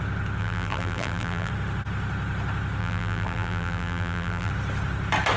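Steady low hum of a running motor in the background, with a few faint clicks from a screwdriver tightening the screws of a chainsaw's recoil starter cover. A couple of louder knocks come near the end as the saw is taken up by its handle.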